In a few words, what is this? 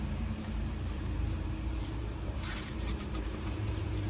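handling noise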